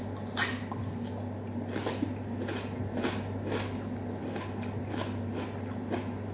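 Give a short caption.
A person biting into and chewing a firm, unripe green fruit: many sharp crunching clicks of the bites and chewing, over a steady low hum in the room.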